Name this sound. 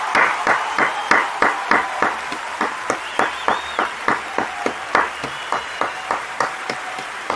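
hand clapping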